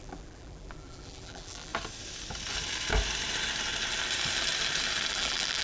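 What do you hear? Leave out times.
A jam sandwich sizzling in a hot flip waffle maker, the sugar in it burning.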